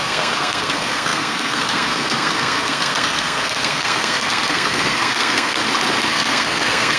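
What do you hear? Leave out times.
Model steam locomotive and freight train rolling along the track.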